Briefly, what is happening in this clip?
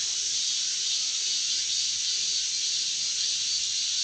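A chorus of cicadas, a steady high buzz throughout.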